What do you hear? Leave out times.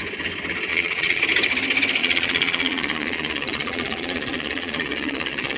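New Holland Dabang 85 tractor's diesel engine running steadily close by, with a clattering knock.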